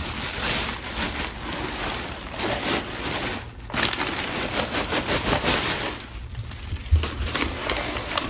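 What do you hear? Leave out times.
Continuous crinkling and rustling of a clear plastic bag being handled and pulled open around a folded inflatable's fabric, with a few brief pauses.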